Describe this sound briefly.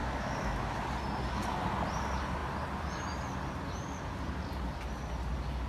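City street traffic.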